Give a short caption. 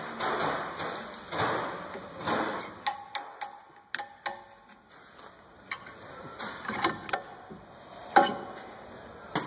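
Metal parts of a car's rear disc brake being handled: scattered clicks, clinks and scrapes as the brake caliper is worked loose from its bracket by hand.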